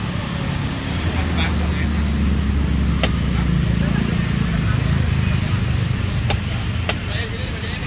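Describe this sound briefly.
Road traffic running past, engine hum rising and fading in several swells as cars and motorcycles go by, under a murmur of voices. A few sharp clicks stand out.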